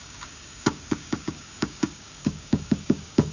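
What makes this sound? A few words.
tile tapping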